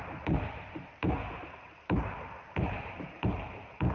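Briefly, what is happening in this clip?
Basketball dribbled on a wooden gym floor.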